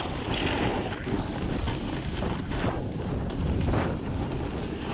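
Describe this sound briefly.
Wind rushing over a GoPro Hero 7's microphone during a fast run down a ski slope: a loud, steady rushing noise that swells and dips.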